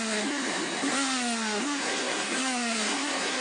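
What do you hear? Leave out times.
Aprilia RS 250's two-stroke V-twin running.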